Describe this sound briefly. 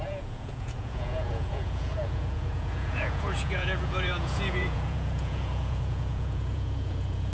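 Semi-truck cab at highway speed.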